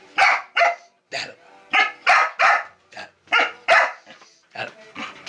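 Husky-type dogs barking: a run of short, sharp barks, about two a second, some loud and some fainter.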